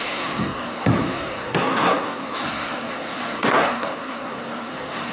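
Two smartphones, an iPhone 12 Pro Max and an iPhone 7 Plus, handled and set down on a paper planner on a desk: three light knocks, the loudest about three and a half seconds in, with soft rustling of handling between.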